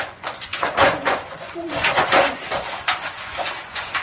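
Stainless-steel dog bowl and wire dog crate clinking and rattling in a series of sharp clatters as they are handled, the loudest about half a second in, with a few short vocal sounds about one and a half seconds in.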